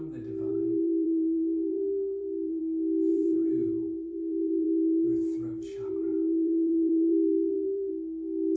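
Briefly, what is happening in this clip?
Two quartz crystal singing bowls tuned to 432 Hz, played with mallets, sustaining two steady pure tones close in pitch that pulse slowly against each other.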